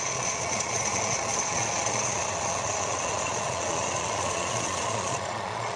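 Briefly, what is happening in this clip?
Milling machine spindle running steadily while a twist drill cuts down into a steel bar, with a mist coolant spray hissing at the drill.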